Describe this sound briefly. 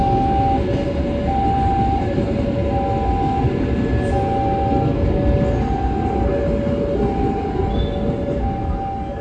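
Train of empty flat wagons rolling past on the rails, a steady rumble of wheels and running gear. Over it a two-note warning signal keeps sounding.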